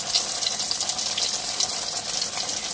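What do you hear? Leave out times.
Oil sizzling steadily as chapli kebab patties shallow-fry in a cast-iron pan, with scattered sharp pops and crackles.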